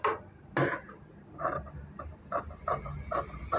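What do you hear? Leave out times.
Tailor's scissors snipping through fabric along a chalked neckline curve.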